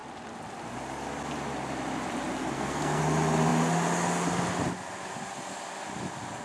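A Ford ambulance's engine and tyres as it drives past at close range: a steady engine hum with road noise that grows louder, peaks, then drops off suddenly about four and a half seconds in.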